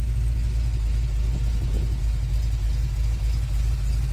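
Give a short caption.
1991 Ford Mustang 5.0's V8 engine being started: a few clicks.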